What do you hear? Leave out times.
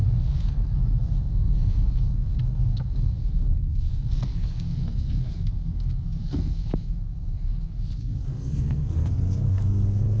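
Toyota Corolla's four-cylinder engine over a steady low rumble of road noise.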